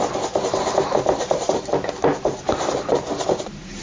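Bristle brush mixing gouache paint on a palette: a quick run of short, soft scrubbing strokes that stops near the end.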